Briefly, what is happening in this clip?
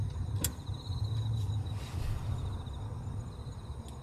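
Steady insect chorus of high, even trilling.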